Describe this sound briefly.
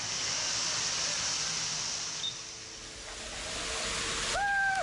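Steady rush of water.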